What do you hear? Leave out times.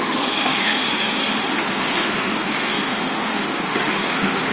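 Insects droning steadily at a high pitch over outdoor background hiss.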